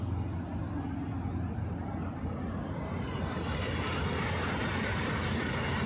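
A passing vehicle's steady low rumble, with a rushing noise that swells and grows brighter from about four seconds in.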